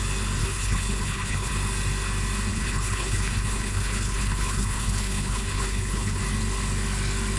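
Steady low hum with a faint hiss, with no other events.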